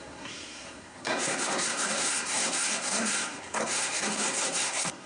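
Gas grill grates being scraped with a grill brush: rough back-and-forth scraping strokes that start about a second in and last about four seconds.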